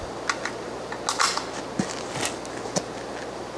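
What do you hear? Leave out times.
A scattered series of short, sharp clicks, about eight in all at irregular spacing.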